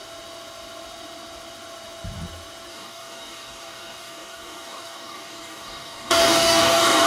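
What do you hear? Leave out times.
A faint steady electrical hum.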